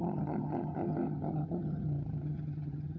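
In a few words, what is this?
motorcycle engine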